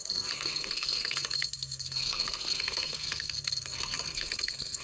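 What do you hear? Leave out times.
Spinning reel being cranked to bring in a hooked fish, its gears giving a rapid clicking rattle in runs with short pauses between turns.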